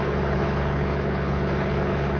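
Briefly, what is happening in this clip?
Quicksilver ultralight aircraft's engine and propeller droning steadily in flight, an even multi-toned drone with a hiss of rushing air over it.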